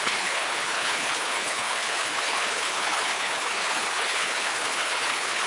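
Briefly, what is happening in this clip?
Heavy rain falling steadily, a dense, even hiss that doesn't let up.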